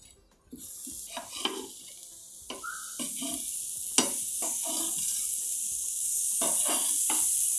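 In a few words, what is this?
frying food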